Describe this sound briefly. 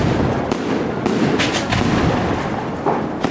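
Aerial firework shells bursting in quick, continuous succession.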